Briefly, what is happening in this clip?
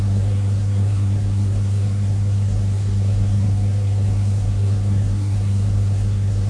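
Steady low electrical hum with many overtones and a faint hiss underneath, unchanging throughout.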